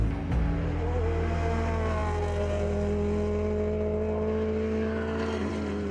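Subaru BRZ race car's two-litre naturally aspirated flat-four engine running at high revs as the car drives by, its note holding nearly steady with small dips.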